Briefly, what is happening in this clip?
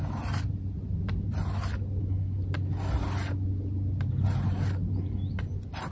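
A steel billhook blade being stroked across a sharpening plate to sharpen its edge.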